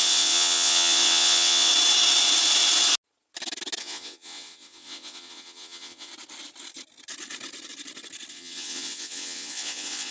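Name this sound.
belt grinder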